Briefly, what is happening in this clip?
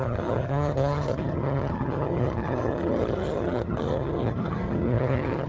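BMW M4's twin-turbo straight-six revving up and down over and over as the car spins donuts, with its rear tyres squealing and skidding on the pavement throughout.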